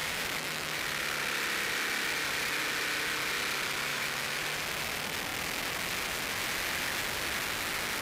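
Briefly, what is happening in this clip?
Loud wind rushing over a camera mounted on a Suzuki TL1000S at track speed.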